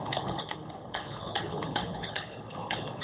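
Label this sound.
spray bottle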